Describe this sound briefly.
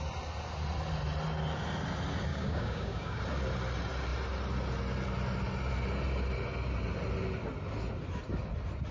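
Volvo A25D articulated dump truck's diesel engine running as the truck drives, engine speed rising and falling several times.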